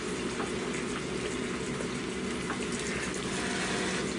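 Steady, faint sizzling hiss of hot food: roasted cauliflower just out of the oven and cheese sauce heating on the stove.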